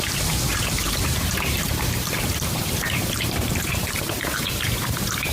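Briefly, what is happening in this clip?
Yorkshire terrier lapping water from a raised bowl: faint, quick, irregular wet tongue clicks, with no coughing.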